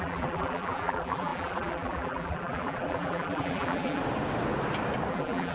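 Steady hiss and rumble of road traffic, with a few faint ticks over it.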